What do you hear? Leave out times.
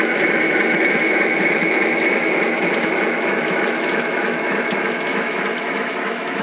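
Model railroad freight cars rolling past on the track.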